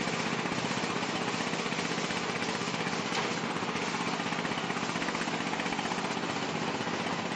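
Single-cylinder diesel engine of a walking tractor chugging steadily under load as it climbs a steep dirt track, a fast even knocking beat.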